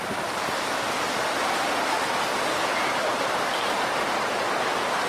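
Steady, even rushing noise with no changes, with a faint brief high chirp a little after three and a half seconds in.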